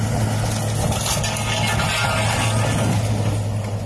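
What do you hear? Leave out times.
UAZ cab-over truck running over a steady low hum as it drives out onto river ice.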